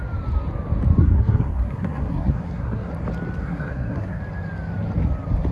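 An emergency vehicle siren wailing slowly, its pitch falling, rising over a couple of seconds and falling again, under louder wind rumble on the microphone.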